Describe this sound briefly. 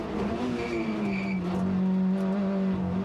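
Talbot Samba rally car's engine heard from inside the cabin, driven hard up and down the gears: the pitch climbs through each gear, drops sharply at each shift and sags on lifts for corners.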